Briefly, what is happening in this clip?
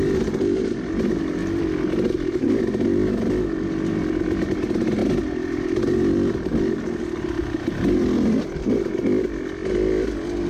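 KTM dirt bike engine running as the bike rides along a trail, its revs rising and falling with the throttle.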